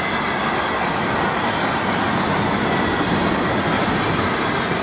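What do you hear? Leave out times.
Freight cars rolling steadily past: a continuous rumble of steel wheels on rail, with rhythmic clacking over rail joints.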